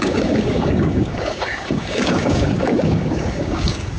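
Wind buffeting the microphone and water washing against the side of a boat, with a few short knocks.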